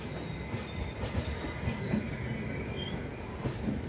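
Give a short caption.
Shatabdi Express passenger coaches rolling past at the platform, a steady rumble of wheels on rail with irregular clicks as the wheels run over rail joints.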